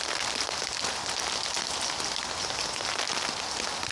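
Rain falling on a tarp shelter overhead: many irregular drop taps over a steady hiss.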